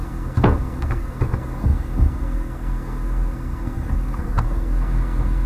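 A few separate computer keyboard keystrokes over a steady electrical hum, the loudest keystroke about half a second in.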